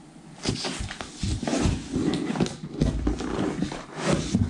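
Crinkling and rustling of packaging being handled and unwrapped, with irregular crackles and soft knocks.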